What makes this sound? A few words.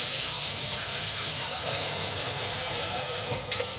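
water tap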